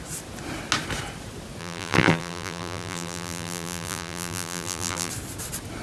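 Fingertips rubbing gilding wax over die-cut cardstock, a faint papery rubbing, with two short taps about one and two seconds in.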